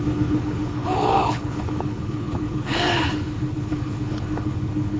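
A person gasping and panting, winded from dragging and lifting a heavy deer, with strained voiced gasps about a second in and again about three seconds in. Underneath, a pickup truck's engine idles steadily.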